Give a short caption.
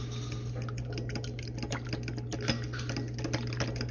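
A fork beating a raw egg in a bowl, its tines clicking rapidly and steadily against the bowl, over a steady low hum.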